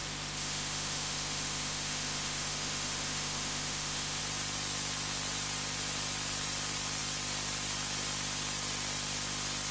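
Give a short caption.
Steady hiss of background noise, even and unchanging, with a faint low hum under it.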